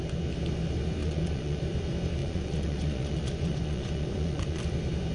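Steady low background hum, with a few faint light ticks as a small model plane is handled and its wing bent.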